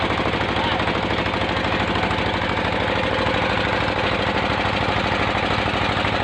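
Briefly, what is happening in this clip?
Small wooden boat's engine running steadily with a fast, even knocking beat while the boat moves across the water.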